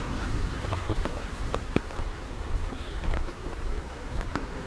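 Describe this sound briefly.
Steady heavy rain falling on a wet road and trees, an even hiss with many sharp ticks of drops striking close by.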